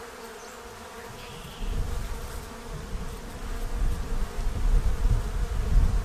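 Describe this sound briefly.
Many honey bees buzzing steadily as they crowd a feeding tray.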